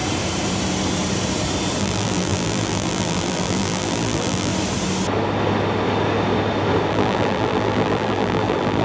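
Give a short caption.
Steady drone of the HC-130J's four turboprop engines and propellers heard inside the cockpit, with a strong low hum from the propellers. The tone and loudness shift abruptly a few times.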